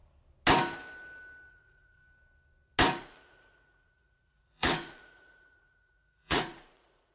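Four revolver shots, about two seconds apart, from a Model 1892 French Ordnance revolver firing 8mm Lebel revolver cartridges, each a sharp crack with a short decaying tail. Two faint clicks near the end.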